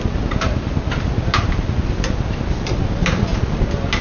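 Sharp clicks and clinks of plates and serving utensils as biryani is dished out onto plates from a large steel pot, coming unevenly about once a second over a steady background hum.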